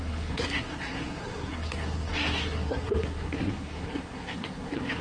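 A person biting into and chewing a lettuce wrap: faint crunches and small clicks, quiet, over a low steady hum.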